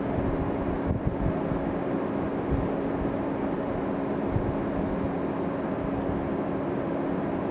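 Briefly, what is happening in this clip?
Steady road and engine noise of a car driving at speed, heard from inside the cabin.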